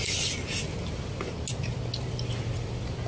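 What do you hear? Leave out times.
Cooked crab shells being picked and cracked apart by hand, a scatter of short sharp clicks, with some chewing over a low steady hum.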